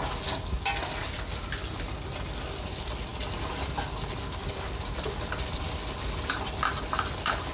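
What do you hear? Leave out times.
Steel spoon stirring and scraping thick chicken curry in a stainless-steel kadai.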